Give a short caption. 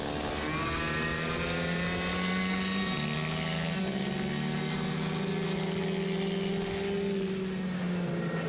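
Two-stroke racing moped engine with a variator transmission running at high revs on a track lap. Its pitch sags and climbs back up several times as the bike slows for corners and accelerates out of them.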